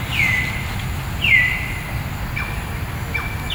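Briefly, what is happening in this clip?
A bird calling over and over with short whistles that slide downward, coming at irregular intervals over a steady low background noise.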